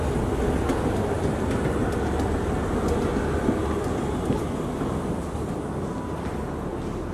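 Steady low rumble of airport terminal background noise, easing a little about four and a half seconds in.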